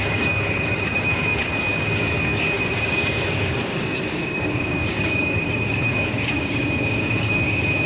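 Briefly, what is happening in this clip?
Automatic toilet-roll and kitchen-towel packing machine running: a dense, steady mechanical clatter under a continuous high-pitched whine, with irregular sharp clicks and knocks.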